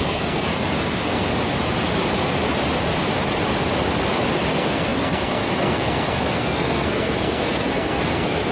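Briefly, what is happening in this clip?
Swollen brown floodwater pouring over a low concrete weir and churning below it: a loud, steady rush of water. The river is in flood, running fast enough that a flood warning has closed the way upstream.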